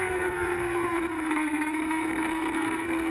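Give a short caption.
Sport bike engine at high revs, pulling hard through the gears.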